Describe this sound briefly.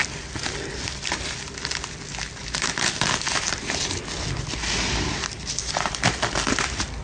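Bubble wrap and plastic packaging being handled, crinkled and pulled apart by hand, in irregular bursts of crackling and rustling.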